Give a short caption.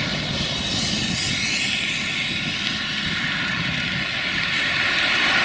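Quadcopter drone's motors and propellers whining steadily.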